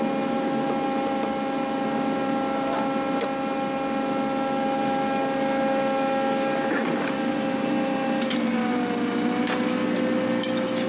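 Steady mechanical hum with a whining tone from the running engine bay of a 1978 Rolls-Royce Silver Shadow II being worked on for its air conditioning. The whine dips in pitch briefly a little past the middle. A few light metallic clicks of tools on fittings are heard.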